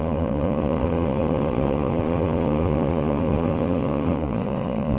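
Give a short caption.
A vehicle's engine running while under way.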